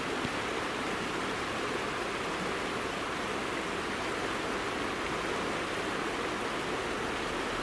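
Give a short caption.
Steady rushing of a clear mountain river, the Azusa, flowing over gravel and stones.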